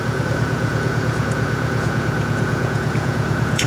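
A steady low hum with a faint, thin, steady high whine over it, and one small click near the end.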